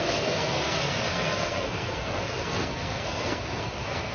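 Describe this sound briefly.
A Tohoku Shinkansen bullet train passing at high speed on an elevated viaduct: a rushing roar of air and wheels on rail.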